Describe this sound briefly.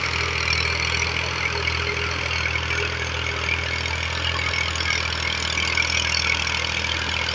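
A farm tractor's diesel engine runs with a steady low drone as it pulls a disc plough through dry soil.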